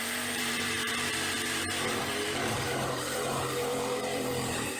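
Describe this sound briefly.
DeWalt jigsaw cutting through a wooden pallet board.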